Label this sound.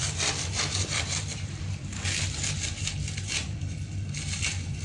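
knife cutting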